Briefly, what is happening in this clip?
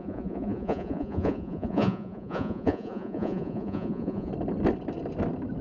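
A summer toboggan sled running in its steel trough track.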